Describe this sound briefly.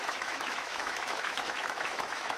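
Large audience applauding.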